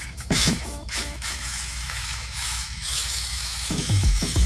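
Mini RC drift car's small electric motor and gears whirring as it runs across a hardwood floor. A few sharp clicks come in the first second and a half, and some low knocks come near the end.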